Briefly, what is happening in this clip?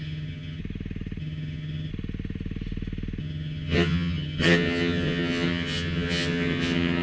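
Dirt bike engine running as the bike rides a rough trail.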